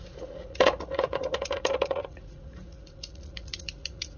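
Acrylic beads and gold-tone chain of a necklace clicking and jingling lightly as they are handled, in a scatter of small sharp clicks.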